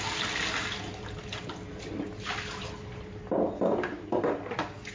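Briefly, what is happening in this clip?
Braised snakehead fish heads simmering in an aluminium pot on a portable gas stove, the sauce bubbling with a steady hiss.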